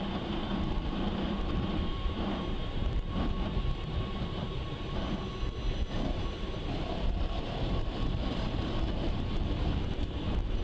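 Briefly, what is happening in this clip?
Wengernalpbahn BDhe 4/8 electric rack railcar running, heard from inside the car: a continuous rumble of wheels and running gear with a steady whine over it.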